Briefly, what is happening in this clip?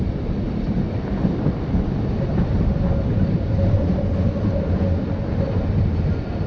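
RhB ABe 8/12 'Allegra' electric multiple unit running along the track with a steady low rumble.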